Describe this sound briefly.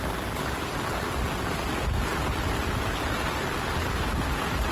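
Steady rain falling on wet pavement and grass, an even hiss.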